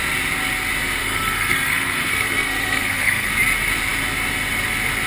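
Amphibious truck under way on a river: its engine runs steadily under the constant rush of its wake along the hull.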